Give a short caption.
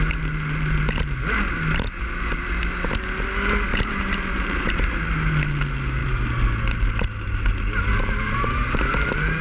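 2005 Yamaha YZF-R1's inline-four engine running under way, with wind rush.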